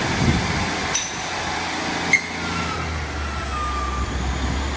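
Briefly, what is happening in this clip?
Diesel multiple unit's underfloor engines running and revving up in steps as the train draws away from the platform.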